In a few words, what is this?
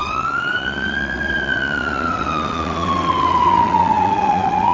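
fire engine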